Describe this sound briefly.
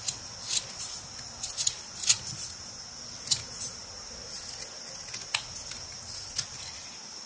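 Whittling knife slicing small cuts into eastern white pine: a string of short, crisp, irregular snicks as the blade bites and chips the wood. A steady faint high-pitched whine sits underneath.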